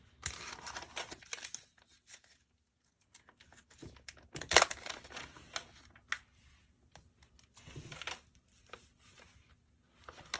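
Clear plastic bags crinkling and rustling in irregular bursts as they are handled and opened, with one louder crackle about four and a half seconds in.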